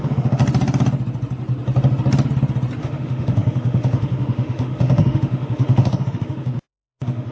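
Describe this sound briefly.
Royal Enfield single-cylinder motorcycle engine running with a rapid, even exhaust beat.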